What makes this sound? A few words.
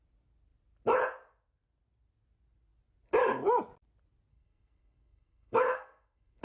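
dog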